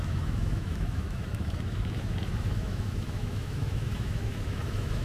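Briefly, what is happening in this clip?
City street traffic on a rain-wet road: a steady low rumble of passing vehicle engines and tyres, with an even hiss above it.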